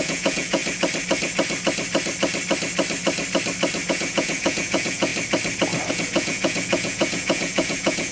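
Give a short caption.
Brass overhead-crank model steam engine running on compressed air: a fast, steady beat of exhaust puffs with a hiss of air over it.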